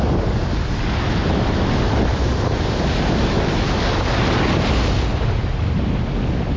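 Ocean surf breaking and washing around a small wooden boat heading out through the waves, with wind buffeting the microphone. A wave breaks more loudly beside the boat about three and a half seconds in.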